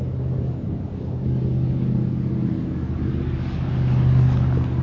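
An engine running with a steady low hum, swelling louder about one and a half seconds in and again around four and a half seconds in.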